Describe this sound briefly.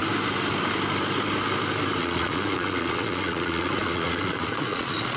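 Diesel engines of crawler bulldozers running steadily, with a small Caterpillar dozer close by pushing soil.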